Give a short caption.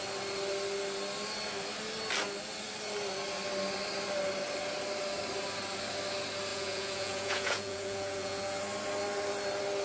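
Vacmaster upright vacuum cleaner running over thick carpet, its motor hum steady with brief dips in pitch as it is pushed back and forth. A few sharp clicks of mess-test debris are sucked up.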